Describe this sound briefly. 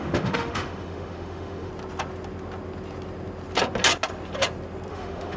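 Drink vending machine in use.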